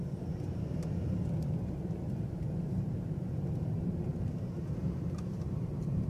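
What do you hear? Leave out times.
A car driving, heard from inside the cabin: a steady low rumble of engine and tyres on the road.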